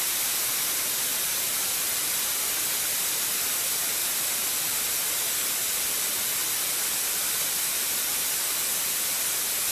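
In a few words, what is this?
air pump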